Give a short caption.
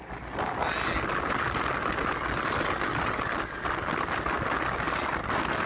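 Wind buffeting the microphone aboard a speedboat under way, with the rush of the boat's engine and water beneath it.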